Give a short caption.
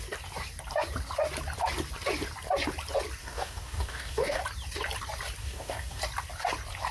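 A stick scraping and knocking against a metal basin in quick repeated strokes as white powder is stirred into water.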